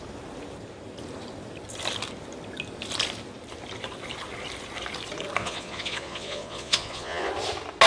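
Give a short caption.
Kitchen prep sounds.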